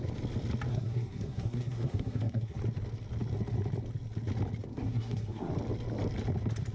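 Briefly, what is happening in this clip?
Mountain bike ridden over rocky singletrack: a constant low rumble from the tyres and frame, broken by frequent short clatters and rattles as it rolls over rocks and roots.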